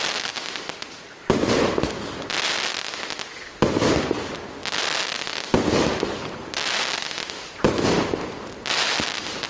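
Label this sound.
fireworks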